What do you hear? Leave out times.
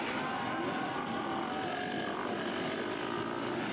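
Several dirt-bike engines revving at once under load on a steep hill climb, their overlapping pitches rising and falling constantly, with voices mixed in.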